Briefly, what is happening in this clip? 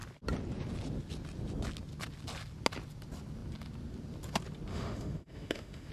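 Softball fielding drill on grass.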